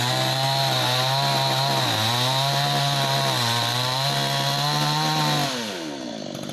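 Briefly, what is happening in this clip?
Two-stroke chainsaw running at full throttle as it cuts into a tree trunk, its pitch dipping now and then.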